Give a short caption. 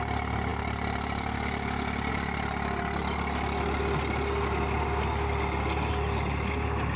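Tractor diesel engine running steadily under load while it pulls a rotary tiller through the soil.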